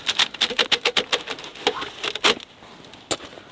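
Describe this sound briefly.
A coiled metal spiral stovepipe being unrolled and handled with gloved hands.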